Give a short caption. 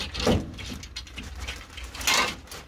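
Clear plastic bag rustling and crinkling in irregular bursts as it is handled, with a few short knocks.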